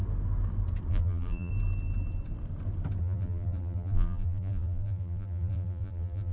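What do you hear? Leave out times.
Car engine and road rumble heard inside a moving car's cabin.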